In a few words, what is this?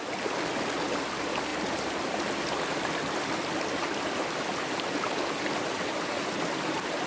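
stream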